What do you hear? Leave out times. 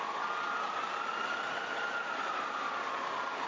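Fire engine running amid steady city traffic noise.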